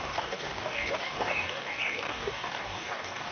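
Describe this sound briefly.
A thin stream of water trickling and splashing steadily from a small tube onto toy tractors, rinsing off the mud.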